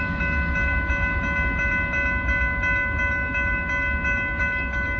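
Railroad crossing warning bell ringing steadily with quick, even strokes while the crossing gates rise after a train has passed, over a low rumble.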